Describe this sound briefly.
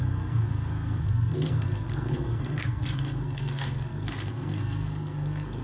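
Plastic wrapper of an individually wrapped cheese slice crinkling as it is peeled open.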